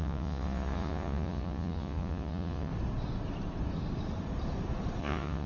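Steady low rumble of distant traffic in a residential area, with a faint high whine that comes and goes and a brief higher sound about four and a half seconds in.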